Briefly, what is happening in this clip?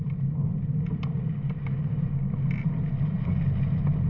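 Airflow rushing over a hang glider's wing-mounted camera microphone in flight: a steady low wind rush.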